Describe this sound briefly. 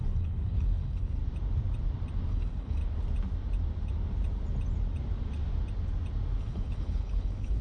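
Car driving along a road: a steady low rumble of tyres and engine, heard from inside the car, with a few brief clicks.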